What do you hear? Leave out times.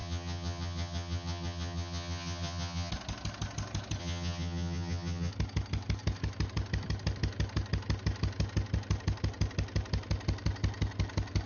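EVR 6 single-cylinder petrol stationary engine running steadily, firing in an even exhaust beat.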